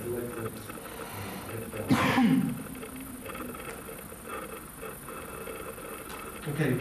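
Low, indistinct talk in a room full of people, with one loud, short cough about two seconds in.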